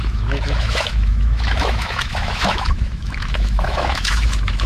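Shallow rice-field water sloshing and splashing irregularly as it is waded through and worked by hand, with a low rumble underneath.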